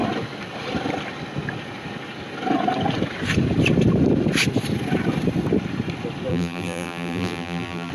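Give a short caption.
Wind buffeting the microphone and small waves slapping a skiff's hull, with low, indistinct voices now and then.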